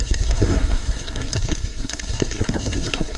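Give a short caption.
Sea water heard through an action camera's microphone while submerged: a steady low rumble of water with scattered short clicks and bubbling.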